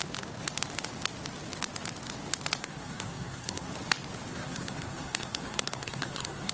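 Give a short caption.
Fire crackling: a steady rush of flames with frequent, irregular sharp pops and snaps.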